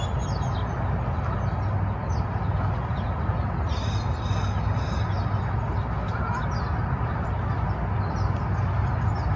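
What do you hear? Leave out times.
Waterfowl on a lake calling with occasional honks, over a steady low rumble that is the loudest sound throughout.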